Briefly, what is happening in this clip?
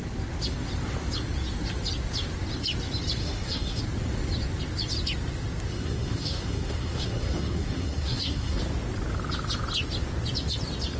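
A flock of Eurasian tree sparrows chirping.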